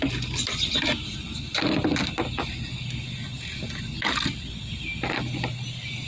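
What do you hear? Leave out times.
Irregular plastic clicks, taps and scrapes as a plastic pry tool works a 2004 Dodge Durango's tail light assembly loose from the body, over a low steady hum.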